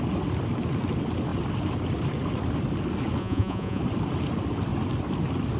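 Hot tub jets running: a steady rush of bubbling water.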